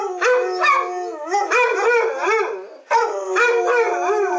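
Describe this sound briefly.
Two basset hounds howling together in long, wavering cries, set off by a public-address warning siren heard faintly beneath them as a slowly falling tone.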